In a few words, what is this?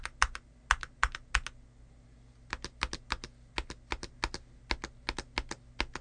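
mechanical keyboard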